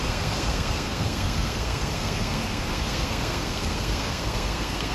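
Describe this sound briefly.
Steady rain falling on trees and pavement: an even, continuous hiss.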